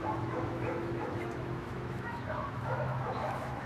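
Dogs making short barks and whines while playing, over a steady low hum.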